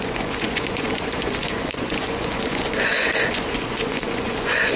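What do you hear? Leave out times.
Siamese kittens suckling on a plush toy squirrel: faint, quick wet clicks and smacks.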